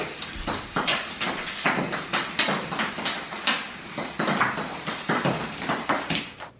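Motorized Lego catapult running and firing plastic baby-food caps about once a second. The caps clatter and bounce on a hardwood floor, and the Lego gears click, making a dense run of irregular sharp clicks that stops abruptly near the end.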